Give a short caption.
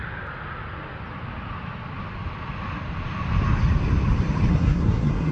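Eurofighter Typhoon twin EJ200 jet engines on landing. A falling whine comes first.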